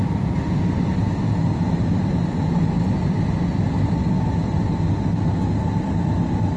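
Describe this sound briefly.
Jet airliner cabin noise during the climb after take-off: a steady heavy rumble of engines and airflow, with a high tone that slowly sinks in pitch.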